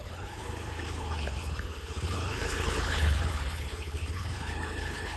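Honda Activa scooter's engine running as it is ridden, its pitch rising and falling, loudest about two and a half seconds in, over a steady low rumble.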